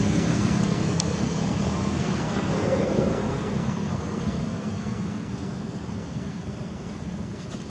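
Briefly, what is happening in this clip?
Steady low rumbling background noise, swelling for a while mid-way.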